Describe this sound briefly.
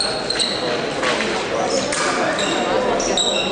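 Fencers' footwork on a metal piste in a large hall: sneaker soles squeaking briefly several times and feet stamping in sudden knocks, over a steady murmur of voices echoing around the venue.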